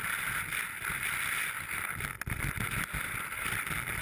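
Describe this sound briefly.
Wind and snow rushing over a ski-mounted GoPro while skiing through powder: a loud, uneven rumble with a steady hiss above it.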